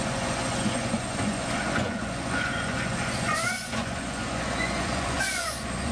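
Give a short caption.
Automated side-loader garbage truck, a Freightliner Condor, running its diesel engine while its hydraulic arm lifts and dumps curbside carts, the engine note rising and falling with the arm work.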